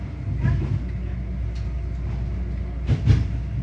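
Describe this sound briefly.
Passenger train running, heard from inside the carriage: a steady low rumble of the wheels on the track, broken by a few sharp clacks at irregular intervals as the wheels cross rail joints or points.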